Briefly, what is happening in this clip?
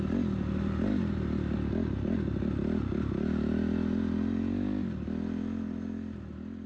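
Dirt bike engine being ridden hard on a motocross track, revving up and dropping back over and over through the corners and straights, with some clatter.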